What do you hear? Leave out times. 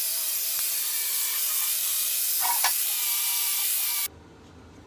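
Angle grinder working on a welded steel plate: a loud, steady hiss of the disc on the steel over a slightly wavering motor whine.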